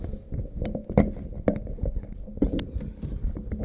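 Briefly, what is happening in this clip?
Handling noise from a live microphone and sound system being adjusted: irregular clicks, knocks and rumbling thuds over a faint steady hum.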